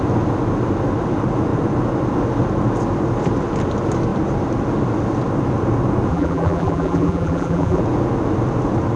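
Steady road and engine noise of a car driving at highway speed, heard inside the cabin as a low rumble. A few faint ticks come about two and a half to three and a half seconds in.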